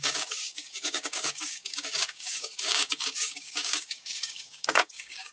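Utility knife blade cutting along a circle through corrugated cardboard on a third pass: a fast, crackling scrape, with one sharper click near the end.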